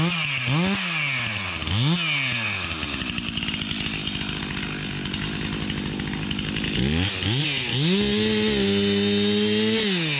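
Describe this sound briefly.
Two-stroke chainsaw running.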